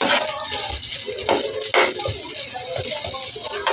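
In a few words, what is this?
frying food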